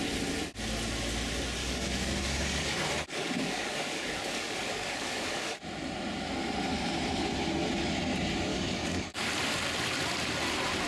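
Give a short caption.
Short outdoor recordings cut together.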